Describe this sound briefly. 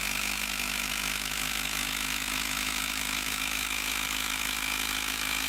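Makita DT03 12-volt brushed impact driver hammering continuously under load as it drives a long screw into a wooden log, its impact mechanism rattling at a steady rapid rate.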